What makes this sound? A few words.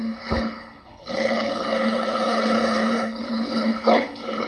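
growl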